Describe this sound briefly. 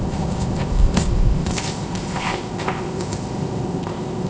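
Light clicks and taps of a clear acrylic tray being handled and set in place, over a steady low hum.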